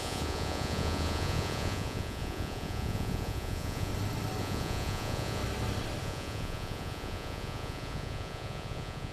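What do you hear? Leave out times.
Mercedes-Benz Citaro C2 LE city bus engine running low.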